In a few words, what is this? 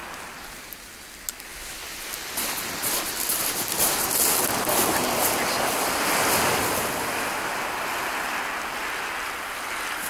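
waves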